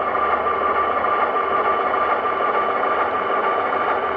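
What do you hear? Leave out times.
HO scale model diesel switcher locomotive running slowly as it shoves a cut of freight cars: a steady even sound with a high whine running through it.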